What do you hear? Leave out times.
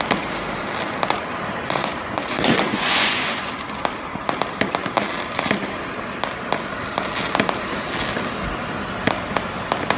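Fireworks going off: many sharp bangs and pops at irregular intervals.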